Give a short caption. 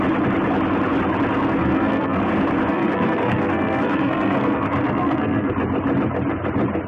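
Sewing machine stitching in two runs.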